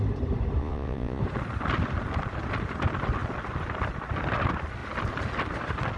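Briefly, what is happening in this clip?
Passenger train running, heard from inside the coach of the 13147 Uttar Banga Express.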